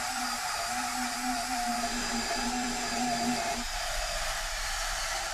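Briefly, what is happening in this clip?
Cordless drill spinning a small wire-wheel brush against car body metal, scrubbing off paint to bare the factory spot welds.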